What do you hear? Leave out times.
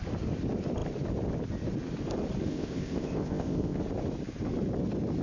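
Wind buffeting the microphone of a camera carried on a moving bicycle: a steady low rumble.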